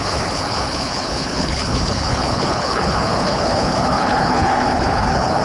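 Wind buffeting the microphone over the distant rumble of an MLW diesel locomotive hauling a freight train, which grows a little louder about three and a half seconds in. A steady high hiss runs underneath.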